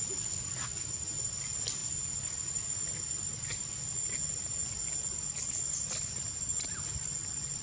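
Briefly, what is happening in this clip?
Steady, high-pitched drone of forest insects: a single shrill tone that creeps slightly upward in pitch, over a low rumble.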